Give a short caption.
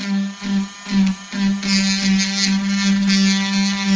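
Handheld Dremel rotary tool running at a steady high speed, its bit grinding into juniper wood to carve out deadwood, with grinding noise shifting as the bit bites. The motor cuts out for three short pauses.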